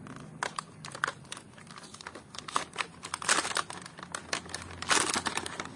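Crinkling clear plastic toy packaging and its card backing being handled and pulled open by hand, a run of small crackles with louder rustles about three and a half and five seconds in.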